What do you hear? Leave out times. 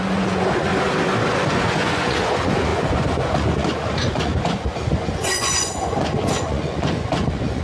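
A Class 444 Desiro electric multiple unit passing close by on the rails. Its wheels keep up a steady rumble with many quick clicks over the rail joints.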